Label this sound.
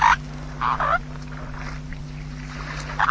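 bird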